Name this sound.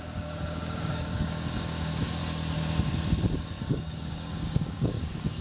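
truck engine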